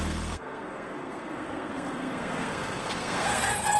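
A car driving up and slowing to a stop, with a short loud low tone at the very start and a brief rising squeal of brakes near the end.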